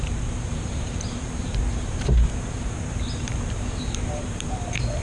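Scissors snipping the tails off small plastic zip ties: a few faint sharp clicks, with one duller knock about two seconds in, over a quiet background with faint chirps.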